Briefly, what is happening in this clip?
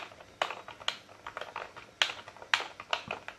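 Small hand screwdriver turning the screws of a plastic cordless-drill battery pack case, with irregular clicks and ticks of the tip in the screw heads and light plastic knocks as the pack is handled.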